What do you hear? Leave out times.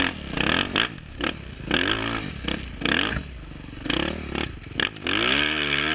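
Dirt bike engine ridden hard, its pitch rising and falling over and over as the throttle is worked through the gears, heard from a helmet-mounted camera. Frequent short rushes of noise break over it.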